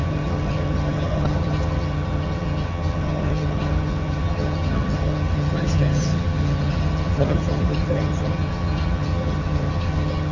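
Steady electrical mains hum: an unchanging buzz with many evenly spaced overtones.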